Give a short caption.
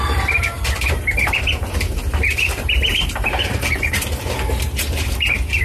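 A brood of ducklings peeping in short, high, repeated chirps, with many small sharp clicks as they peck grain from a plastic feeder tray.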